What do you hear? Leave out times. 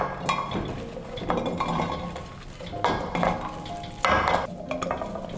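A chef's knife chopping down through a block of tofu onto a wooden cutting board: three sharp knocks.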